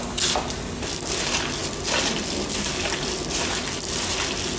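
A few sharp knife chops on a wooden cutting board in the first half second, then soft, steady squishing and crinkling as a plastic-gloved hand mixes ground meat and sliced onion in a glass bowl.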